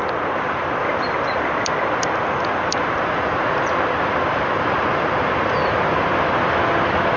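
VL80K electric locomotive with a freight train approaching in the distance: a steady hiss and rumble that grows slowly louder. A few sharp clicks sound in the first three seconds.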